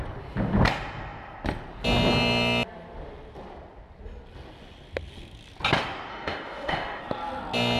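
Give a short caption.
BMX bikes rolling and landing on a concrete floor.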